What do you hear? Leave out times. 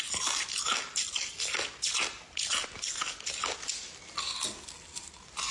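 Hard clear ice being bitten and chewed.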